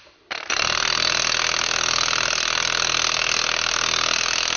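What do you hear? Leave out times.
Makita cordless impact wrench running a nut down a new wheel stud, drawing the splined stud into a tractor front hub.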